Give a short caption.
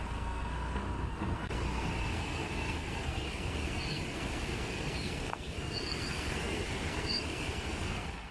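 Steady roar of a waterfall in full monsoon flow, mixed with heavy rain.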